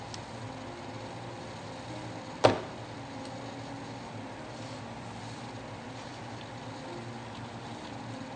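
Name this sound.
plastic cup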